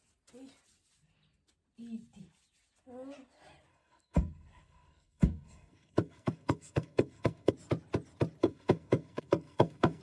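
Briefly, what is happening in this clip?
Two long wooden pestles pounding okangaya, the grain added to oshikundu, in a hole in the ground. Two single thuds come first.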